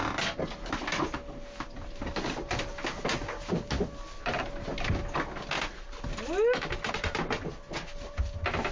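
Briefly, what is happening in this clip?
A yacht's inboard diesel being cranked on its starter without catching, because air is still in the fuel lines after running the tank dry.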